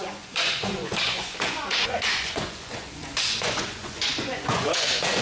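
Full-contact eskrima stick sparring: rattan sticks cracking against padded armor, helmets and each other in irregular sharp hits, roughly one or two a second, over background voices.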